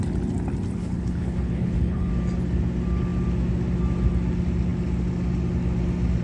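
Boat engine running steadily at low speed, a continuous low drone. Three short faint beeps sound a little before the middle.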